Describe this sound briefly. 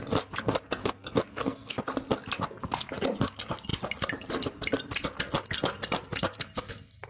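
Close-miked eating of noodles in soup: slurping the noodles in and wet chewing.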